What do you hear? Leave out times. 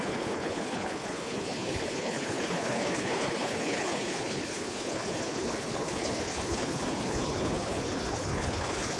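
Lake waves breaking and washing up on a pebbly shore.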